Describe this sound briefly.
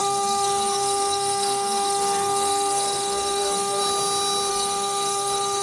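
HITEC HTM1325LC CNC router's high-speed spindle milling an aluminium sheet.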